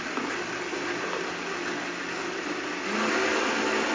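Vitamix blender motor running steadily, pureeing thick roasted pumpkin pulp with no water added. About three seconds in, its pitch steps up and it gets louder.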